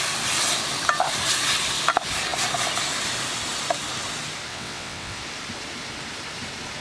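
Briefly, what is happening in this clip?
Chunks of buffalo meat sizzling as they brown in a metal pot, stirred with a wooden spoon, with scattered scrapes and clicks.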